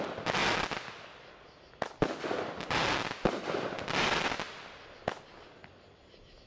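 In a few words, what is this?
fireworks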